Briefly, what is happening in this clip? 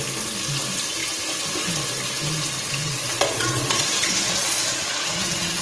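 Chicken pieces sizzling as they go into a hot steel pot of frying tomato sauce for a wet fry, a steady hiss with a few sharp clinks of the plate and utensil against the pot.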